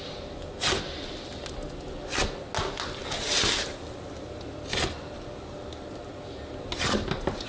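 Fingers pressing into a thick slab of slime, squeezing out trapped air in sharp pops and crackles at irregular intervals, the longest a little over two and a half seconds in.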